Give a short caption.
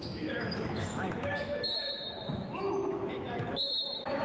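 Basketball game in a gymnasium: a ball bouncing on the hardwood court amid the indistinct voices of players and spectators, echoing in the large hall.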